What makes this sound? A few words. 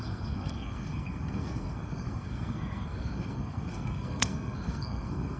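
bird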